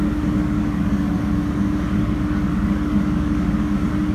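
Engine of construction equipment such as an excavator running steadily, with a constant hum over a fast low throb.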